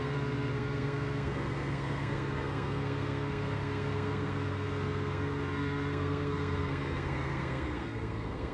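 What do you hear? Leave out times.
Snowmobile engine running steadily at speed.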